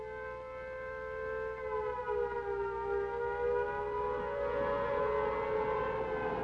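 Civil defense warning siren sounding a sustained, nearly steady tone made of two close notes, with slight dips in pitch. It grows louder about two seconds in.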